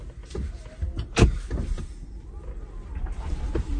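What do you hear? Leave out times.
Underside of a Jeep Wrangler 4xe heard from beside the rear axle.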